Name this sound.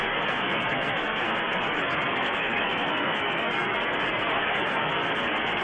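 static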